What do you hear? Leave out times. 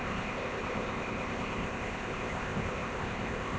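A wood lathe spinning an acrylic pen blank while sandpaper is held to it, over the steady noise of a dust collector running. The sound stays even throughout, with a faint low hum.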